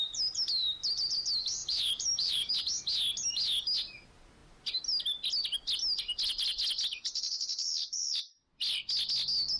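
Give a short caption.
Lark singing.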